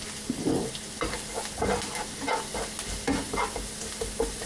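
Slotted spatula stirring garlic, ginger, parsley and chili flakes around a frying pan: a run of faint, irregular taps and scrapes over a quiet sizzle of butter and oil on low heat.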